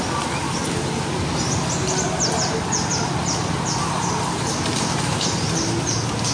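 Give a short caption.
A bird calling.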